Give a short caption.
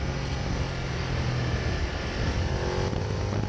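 Ducati Multistrada's V-twin engine heard from the rider's helmet camera at track speed, under heavy wind rush.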